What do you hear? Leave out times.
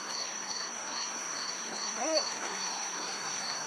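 Insects in trees and grass.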